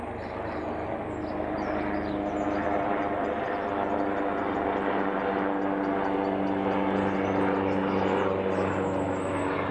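AgustaWestland AW139 twin-turboshaft helicopter in flight close by: the steady beat of its five-blade main rotor over the turbine noise, growing a little louder towards the last third and easing slightly near the end.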